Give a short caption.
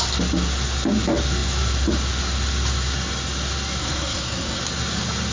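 A few light clicks and taps as a phone's charging-port board is fitted into a spring-loaded metal PCB holder clamp, over a steady low hum.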